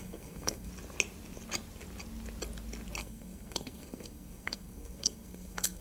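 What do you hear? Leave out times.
Close-miked eating of a shawarma wrap.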